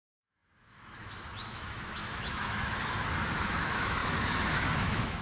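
Motorway traffic rushing past, fading in about half a second in and building steadily, with a few short high falling chirps between one and two and a half seconds; it drops away at the very end.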